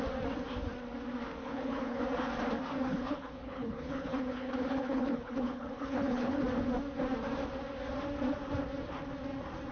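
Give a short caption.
A colony of agitated honeybees buzzing loudly around an open hive, a steady, dense hum: the angry, defensive sound of an upset colony.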